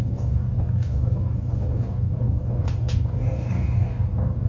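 Steady low hum with a few faint clicks of a plastic inline fuse holder and wires being handled, two of them close together about three seconds in.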